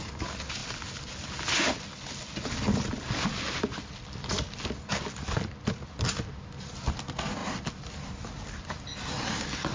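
Irregular crackling and rustling of bubble wrap and plastic packaging being handled, with sharp clicks and scrapes of cardboard box flaps being folded shut near the end.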